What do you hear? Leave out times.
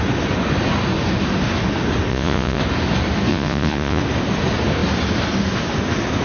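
Loaded coal train's steel-wheeled hopper cars rolling past at close range: a loud, steady rumble of wheels on rail with a running clickety-clack of the wheels over the rail joints.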